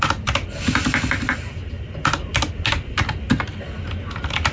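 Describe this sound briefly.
Typing on an Anne Pro 2 60% mechanical keyboard with brown tactile switches: quick runs of key clacks broken by short pauses.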